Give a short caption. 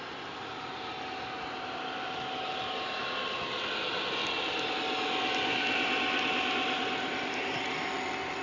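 O gauge model freight train, Lionel diesel locomotives hauling intermodal container cars on three-rail track, running past with a steady whine and rapid clicking of wheels on rail.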